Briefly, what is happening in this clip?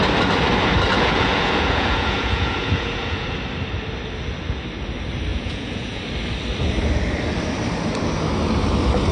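Meitetsu electric train passing on the tracks, its wheels rumbling on the rails.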